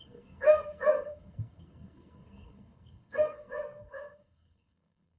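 A dog barking faintly in the background: two short barks, then three more a couple of seconds later.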